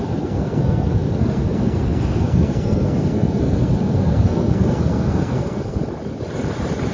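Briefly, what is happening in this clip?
Heavy Atlantic surf breaking over rocks at high tide.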